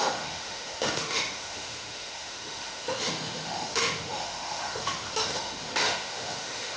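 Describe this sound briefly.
Sliced onions and garlic sautéing in oil in a non-stick wok with a faint steady sizzle, while a metal spoon scrapes and clicks against the pan in irregular spells of stirring.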